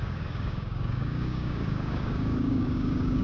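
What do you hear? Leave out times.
Motorcycle engine running while riding on the road, with wind noise on the microphone.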